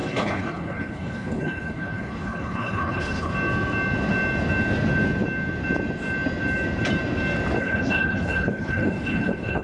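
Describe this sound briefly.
Freight train cars rolling past, a dense steady rolling noise with scattered clicks and knocks from the wheels.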